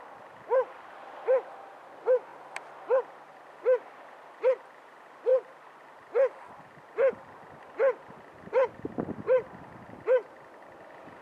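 A dog barking in a steady, evenly paced series of about fourteen barks, a little faster than one a second. This is a search dog's trained bark indication (halsmelding), held at a found person during an area-search exercise.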